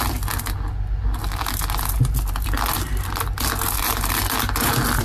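Strands of faux pearls and beads clicking and rattling against each other in irregular small clicks as the tangled necklaces are handled and pulled apart.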